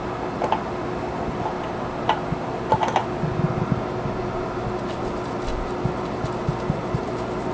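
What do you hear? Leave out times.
Light clicks and taps of hand tools at a micro-soldering bench over a steady fan hum.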